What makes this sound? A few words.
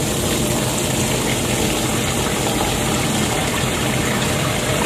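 water tap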